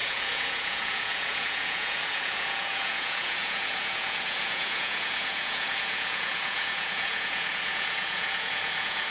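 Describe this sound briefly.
Band sawmill running steadily, its band blade sawing lengthwise through a thick hardwood beam on the rail carriage: an even, continuous mechanical whine and hiss.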